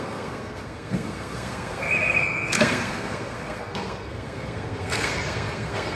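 Ice hockey game sounds in an echoing rink: several sharp bangs and knocks over a steady hall noise, the loudest about two and a half seconds in. A short high tone sounds just before the loudest bang.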